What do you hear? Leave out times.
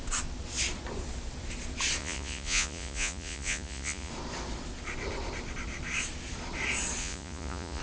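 Pencil shading on paper, faint.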